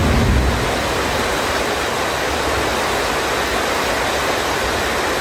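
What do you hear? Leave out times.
Heavy rain pouring steadily.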